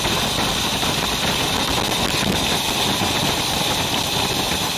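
A vehicle engine running while on the move, heard as a steady, dense noise that starts suddenly, with two brief knocks about two and a half seconds in.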